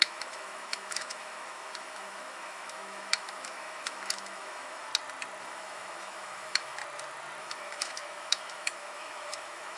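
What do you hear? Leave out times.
Small buttons on a FiiO E7 USB DAC headphone amplifier being pressed to step through its menu.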